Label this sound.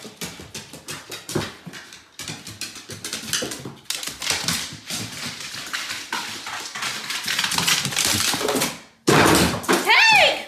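dog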